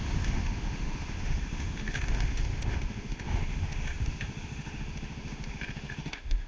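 Yamaha WR250R's single-cylinder four-stroke engine running at low revs as the motorcycle rolls slowly through snow. It gets quieter as the bike slows toward idle, with a single knock about six and a half seconds in.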